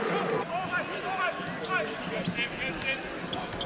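Court sound from a basketball game: a ball bouncing on the hardwood floor, with voices in the arena underneath.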